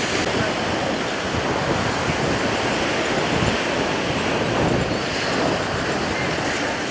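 Steady wash of surf on a beach, with wind buffeting the microphone.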